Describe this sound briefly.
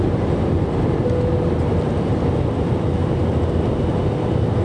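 Twin jet engines of an Airbus airliner at takeoff thrust, heard from inside the cabin: a loud, steady, deep rumble through the takeoff roll, liftoff and early climb.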